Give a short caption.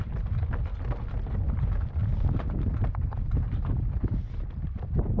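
Wind buffeting the microphone, with irregular footsteps, scuffs and knocks from walking a mountain bike over a rocky ridge path.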